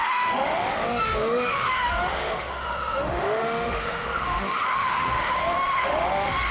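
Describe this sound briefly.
BMW i8 drifting, its tyres squealing in long, wavering screeches that rise and fall in pitch, over a steady low rumble.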